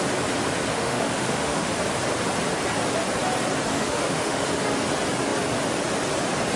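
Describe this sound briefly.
Waterfall: water pouring and splashing in a steady, unbroken rush.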